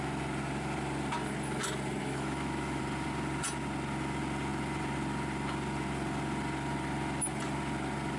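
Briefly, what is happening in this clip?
Kubota L3800 compact tractor's three-cylinder diesel engine running steadily as the tractor drives slowly with its backhoe attached.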